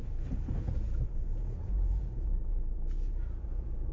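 Car driving along a road, heard from inside the cabin: a steady low rumble of engine and tyres, with a short hiss about three seconds in.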